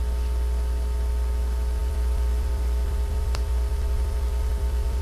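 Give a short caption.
Steady low electrical hum with a faint buzz of steady tones underneath.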